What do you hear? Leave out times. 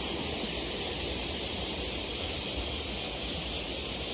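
Muddy river in flood pouring over a low weir: a steady, loud rush of water.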